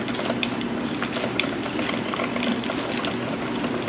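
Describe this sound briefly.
Mr. Coffee 12-cup drip coffee maker brewing: steady bubbling and crackling of water being heated and pushed up to the filter basket.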